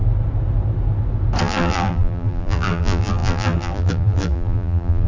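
Computer keyboard being typed on: a few louder key strikes about one and a half seconds in, then a quick run of about nine key clicks, roughly five a second.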